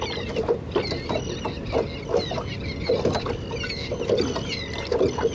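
Water slapping against a small boat's hull in irregular knocks, under many short, high squeaky chirps.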